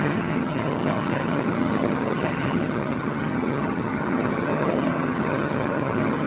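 Diesel locomotive engine idling steadily, a constant low hum with a faint haze of yard noise.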